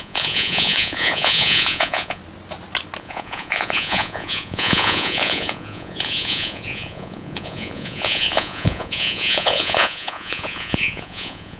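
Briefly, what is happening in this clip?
Plastic LEGO bricks and plates clicking and clattering as they are handled and pressed together, with irregular sharp clicks and a few longer noisy stretches of handling.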